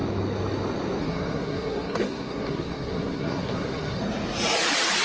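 A steady background rumble and hiss, then near the end a loud rushing whoosh of a Funke Sternflocken firework rocket launching, lasting under a second.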